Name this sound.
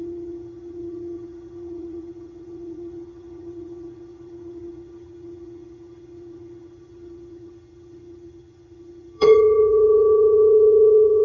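singing bowl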